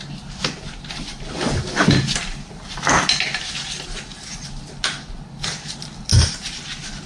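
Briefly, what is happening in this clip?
Metal hand tools and engine parts clinking and clattering as the top of the engine is taken apart by hand. The first part is busy, dense clatter.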